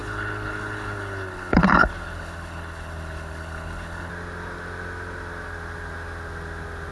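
Outboard motor on an inflatable boat running steadily under way while it is being run in. About one and a half seconds in, its pitch eases down a little and there is one loud, short knock, after which the motor runs on evenly.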